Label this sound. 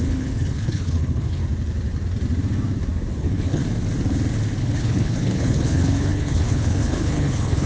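ATV engine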